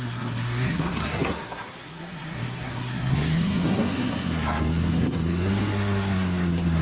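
Jeep Wrangler JK Rubicon's engine revving as it crawls up a rocky ledge. The revs sag briefly about two seconds in, then climb and rise and fall in short pulls.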